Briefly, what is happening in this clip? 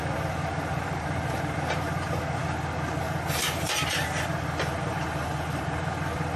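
Sheet-metal computer case panel being handled and pressed on.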